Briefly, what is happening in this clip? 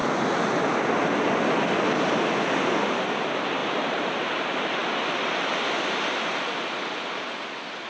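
Ocean surf breaking and washing up the beach.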